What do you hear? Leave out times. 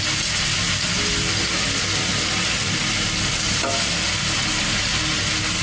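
Chopped garlic sizzling steadily in hot oil in a nonstick kadai while it is stirred with a silicone spatula, with a few short sharp knocks of the spatula against the pan.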